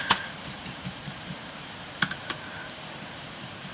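Paintbrush tapping against a textured, painted glass bottle: two light clicks at the start and two more a little past halfway, over faint room tone.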